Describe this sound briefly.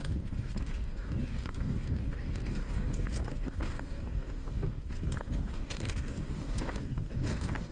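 Mountain bike descending a rough trail: a continuous low rumble of wind on the microphone, with the tyres, chain and frame rattling and knocking over rocks and roots.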